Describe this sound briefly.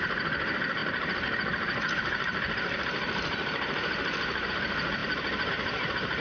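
O gauge garden model train running along its track, heard close up from a camera riding on one of its wagons: a steady rolling noise of wheels on rail with a constant motor whine.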